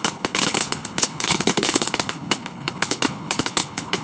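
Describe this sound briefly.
Two crackling firework fountains burning one after the other, each a dense, rapid crackle of many small pops.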